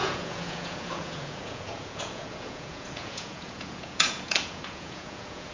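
Thyssenkrupp traction freight elevator cab travelling to a floor: a faint low hum, then two sharp clicks about four seconds in, under half a second apart.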